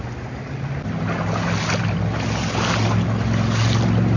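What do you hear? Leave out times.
Fast creek water rushing over a shallow riffle, with wind buffeting the microphone.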